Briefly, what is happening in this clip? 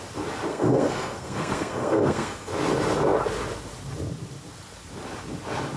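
Green epoxy grout sponge squeezed over and over in thick soap suds from Dettol-soaked bar soap and Zote flakes.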